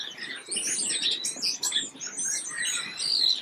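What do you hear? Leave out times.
A flock of house sparrows chirping without a break, many short, high chirps overlapping.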